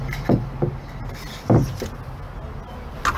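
Cleaning rod knocking and clicking against a .22 LR rifle as it is worked through the barrel: two sharp knocks, then a quick run of clicks near the end.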